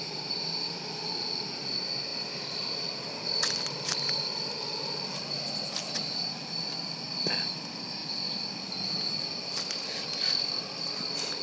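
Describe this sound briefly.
Field crickets chirping in a steady, high-pitched, continuous trill, with a few faint clicks over it.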